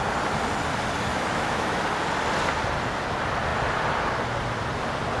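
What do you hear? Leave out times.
Steady background road-traffic noise: an even hiss with a faint low hum underneath.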